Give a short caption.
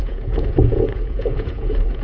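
Steady low rumble of wind and choppy water around a committee boat's hull.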